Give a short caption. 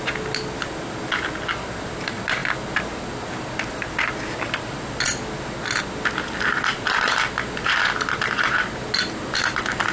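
Small hard plastic toy pieces clicking and clattering irregularly as they are handled and set down, in scattered bursts of clinks and taps.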